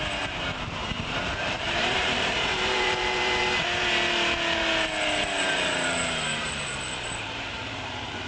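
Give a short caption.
Lancia Stratos HF's Ferrari Dino 2.4-litre V6 driven hard, its revs repeatedly climbing under acceleration and falling away on lift-off and gear changes.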